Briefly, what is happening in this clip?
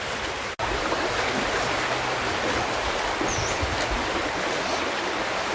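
Steady rush of a river flowing close by.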